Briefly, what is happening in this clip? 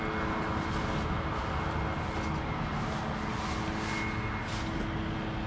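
Steady droning outdoor background noise with a constant hum running through it.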